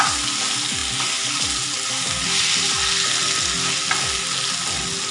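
Masala-coated chicken pieces frying in oil in a pan, with a steady sizzle and a metal spatula scraping and turning them in a regular rhythm of nearly three strokes a second.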